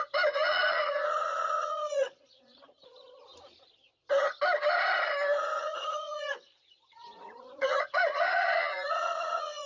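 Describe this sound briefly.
Rooster crowing over and over.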